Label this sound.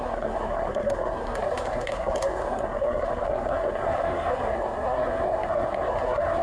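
truck engine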